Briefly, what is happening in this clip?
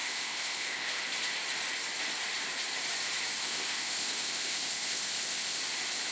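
Corn sheller rated at 6 tonnes an hour, running loaded while ears of corn are fed in and shelled: a loud, steady rushing din with no let-up.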